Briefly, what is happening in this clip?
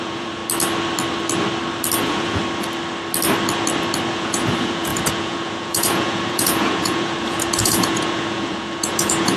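Computer keyboard and mouse clicking in short irregular clusters, faint, over a steady low hum.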